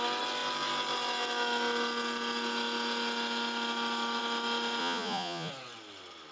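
Electric mixer grinder dry-grinding whole spices and dried red chillies in its steel jar: the motor runs at a steady high pitch, then is switched off about five seconds in and winds down with a falling pitch.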